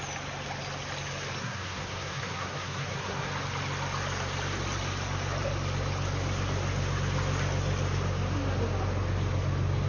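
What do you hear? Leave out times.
Engine of a canal boat, a low steady hum that grows steadily louder as it comes near, over the sound of moving water.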